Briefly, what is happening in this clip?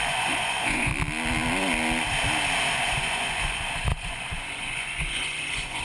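Kawasaki KX450 motocross bike's four-stroke single-cylinder engine, ridden hard, its pitch rising and falling over and over as the throttle is opened and shut. Wind noise buffets the microphone throughout.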